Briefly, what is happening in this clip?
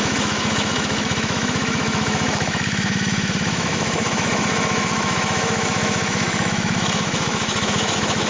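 Small engine of a 1.5-inch-scale ride-on diesel switcher, running steadily like a lawn mower as the locomotive pushes a snow plow through snow.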